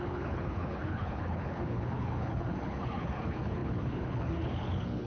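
City street ambience: a steady hum of road traffic with faint voices of people in the distance.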